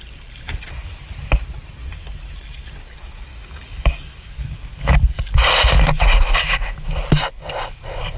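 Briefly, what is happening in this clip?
Water slapping against a small boat's hull and wind rumbling on the microphone.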